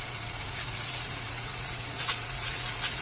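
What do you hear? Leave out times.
Spice shaker of dried chopped onion being shaken over a frying pan.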